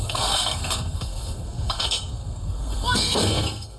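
Garbage bags being picked up and handled: a few short bursts of rustling and clinking over a steady low rumble.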